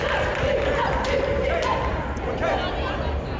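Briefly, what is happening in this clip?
A basketball bouncing on a gym court during live play, with voices calling out on and around the court.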